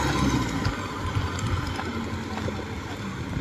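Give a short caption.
Engine of a tracked rice-hauling crawler cart running steadily.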